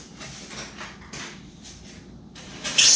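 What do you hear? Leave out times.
Handling noises from work on a foam boat's hull.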